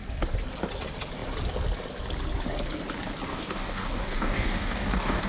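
Stream water flowing and trickling in a steady rush, getting a little louder toward the end.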